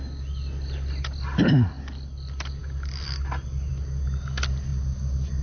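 Insects calling steadily outdoors, a constant high whine with a pulsing chirp over it, with a few light clicks from handling a spinning rod and reel. A short falling voice sound, like a brief hum or grunt, comes about one and a half seconds in.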